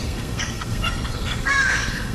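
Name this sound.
nuthatch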